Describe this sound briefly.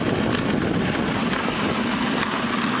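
Steady rushing noise of a moving dog sled: wind buffeting the microphone over the hiss of the sled runners on snow.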